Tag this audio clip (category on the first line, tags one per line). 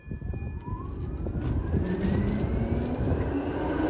Soundscapes > Urban
Tram
Rail
Trains